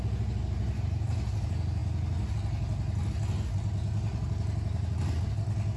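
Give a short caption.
Harley-Davidson V-twin touring motorcycle engine running with a deep, loud rumble.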